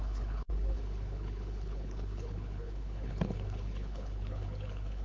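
Steady low hum with a faint hiss, cut off for an instant under half a second in, and a single light click around the middle.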